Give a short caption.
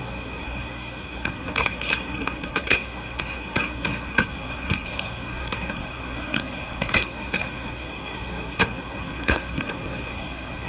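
Sharp plastic clicks and snaps from handling a DVD case and its discs, scattered irregularly.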